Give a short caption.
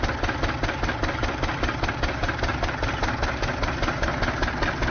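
Single-cylinder stationary diesel engine running steadily with an even, rapid beat of its firing strokes, belt-driving a borewell irrigation water pump.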